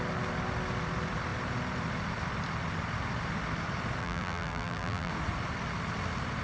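John Deere 6215R tractor's six-cylinder diesel engine running steadily as the tractor pulls a trailed field sprayer across the field.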